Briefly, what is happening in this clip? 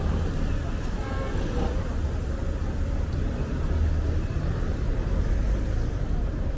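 Busy city street ambience: a steady low traffic rumble with passers-by talking.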